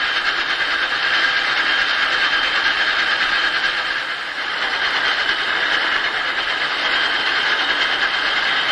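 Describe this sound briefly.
Gear hobbing machine cutting teeth on a gear blank.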